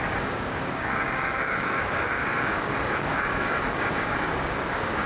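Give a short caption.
Electric motor and pusher propeller of a radio-controlled model plane heard from a camera on board: a steady whine over a rush of airflow.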